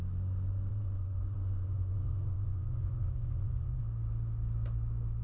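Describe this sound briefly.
In-cabin sound of a 2008 Volkswagen Polo 1.6 sedan on the move: a steady low engine and road drone with tyre noise from the wet road.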